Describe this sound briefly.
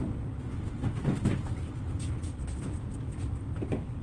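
Black pepper powder shaken from a shaker bottle, giving a few scattered clicks and taps, over a steady low hum.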